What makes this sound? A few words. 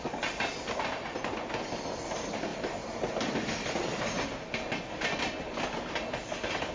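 train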